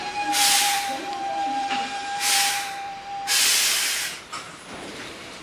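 A Hankyu electric train at the platform lets out three sharp hisses of compressed air within about four seconds. A steady high tone underneath cuts off just before the third hiss.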